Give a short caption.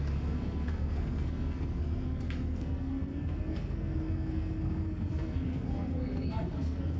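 Single-deck bus driving, heard from inside the passenger cabin: a steady low drivetrain rumble and road noise, with a held hum that shifts slightly in pitch.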